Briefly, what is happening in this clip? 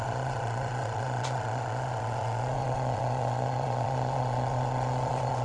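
Vacuum pump of a countertop seam setter running with a steady hum, holding the suction cups down on the quartz slabs, with a few light clicks from handling the tools.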